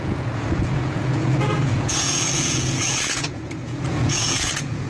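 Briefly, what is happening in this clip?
Steady low engine-like hum under small metallic clicks and clinks of engine parts and tools being handled.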